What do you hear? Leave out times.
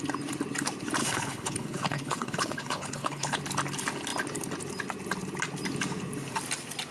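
A large dog eating wet food from a stainless-steel bowl: continuous wet chewing and lapping with many quick clicks of teeth and tongue against the food and the metal bowl, over a low steady hum.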